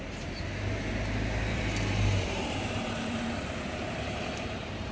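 City bus driving past close by. Its engine gives a low rumble for the first two seconds or so, which then eases off into a steady street hum.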